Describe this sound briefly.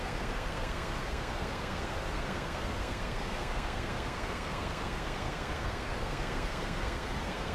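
Steady, unchanging white noise: a constant even hiss, fuller in the low and middle range than in the treble, with no breaks or events.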